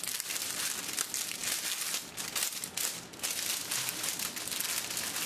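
Small plastic bags of diamond painting drills crinkling and rustling as they are handled: a dense, continuous patter of tiny crackles.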